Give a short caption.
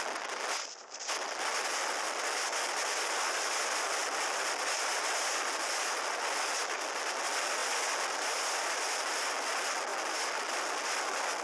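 Wind buffeting a helmet-mounted camera's microphone while riding a motorcycle at highway speed: a loud, constant crackling rush that briefly drops away a few times.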